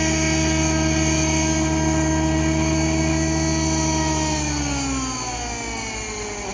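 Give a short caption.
Thunder Tiger Raptor 50 V2 RC helicopter's .50-size nitro two-stroke engine and rotors, run up for a hover.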